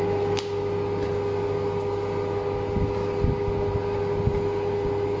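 A steady machine hum holding several fixed tones. Under it come faint soft knocks and scrapes of a spatula folding batter in a stainless steel bowl, mostly in the second half.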